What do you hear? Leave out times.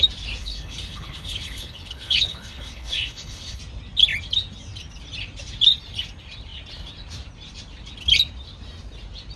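Small aviary songbirds chirping.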